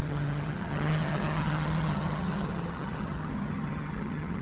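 A motor vehicle's engine running close by amid traffic noise. Its hum rises slightly in pitch and swells in the middle before easing off, like a car pulling past.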